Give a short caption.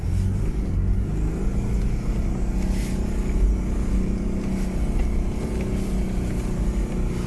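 Mitsubishi Pajero's 2.8-litre turbo-diesel engine working hard under load as the vehicle ploughs through deep snow on unstudded tyres, heard from inside the cabin.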